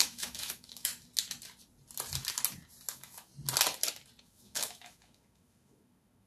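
Clear plastic sleeves of acrylic stamp sets crinkling and rustling as they are picked up and shuffled, in several short irregular rustles that stop about five seconds in.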